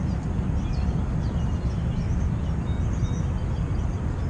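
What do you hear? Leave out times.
Steady rushing noise of flowing stream water, with small birds chirping repeatedly high above it.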